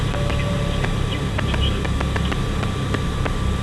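Steady low drone of a Piper Navajo's twin piston engines heard inside the cockpit during the landing, with scattered light clicks and a faint thin hum.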